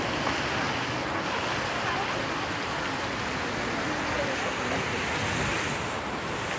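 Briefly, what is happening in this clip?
Steady outdoor rushing noise, with wind blowing across the microphone and no distinct events.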